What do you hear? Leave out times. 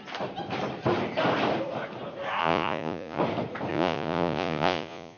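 Repeated thuds and slams of wrestlers hitting the ring mat and each other, over crowd shouting and chatter.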